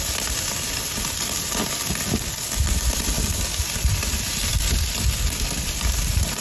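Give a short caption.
Food sizzling on a Weber grill, with scattered crackles and pops.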